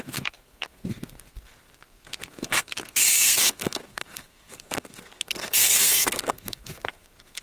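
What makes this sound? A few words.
cordless drill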